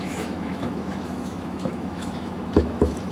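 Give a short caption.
Soft squishing of dhido and curry being mixed by hand on a metal plate.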